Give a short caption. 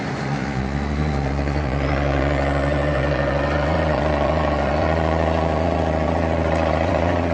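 M35A2 2½-ton army truck's turbocharged six-cylinder multifuel engine running under way, heard from inside the cab.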